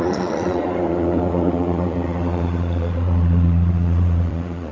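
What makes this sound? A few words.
vehicle engine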